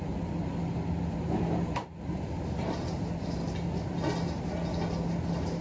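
Steady hum and rush of commercial kitchen machinery, with a few light clatters of utensils and a metal bowl.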